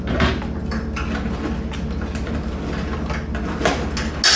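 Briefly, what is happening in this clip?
Metal tube frame of a kitchen storage cart being handled and fitted together: scattered clinks and clicks of metal parts.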